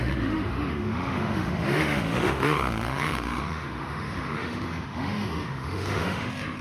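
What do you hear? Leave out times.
Motocross dirt bike engine revving up and down as the throttle is worked through the turns and jumps.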